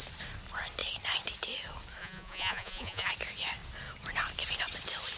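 A woman whispering close to the microphone, in short phrases with sharp hissing consonants, over a low steady rumble.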